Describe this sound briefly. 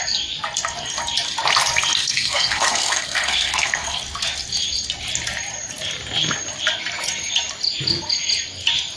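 A thin stream of water trickling from a hand-held bottle and splashing below, with many small drips.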